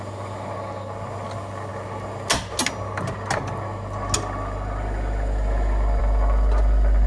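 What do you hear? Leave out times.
Wurlitzer 750E jukebox record-changing mechanism cycling.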